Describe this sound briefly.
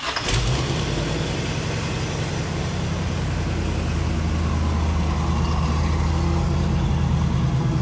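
Crate GM 350 small-block V8 with full-length headers, heard at the tailpipes.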